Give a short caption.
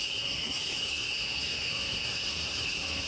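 B-1B Lancer bomber's General Electric F101 turbofan jet engines running on the ground: a steady high-pitched whine over a low rumble.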